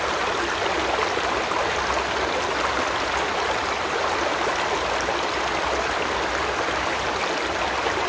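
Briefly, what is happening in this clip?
Creek water flowing with a steady, even rush.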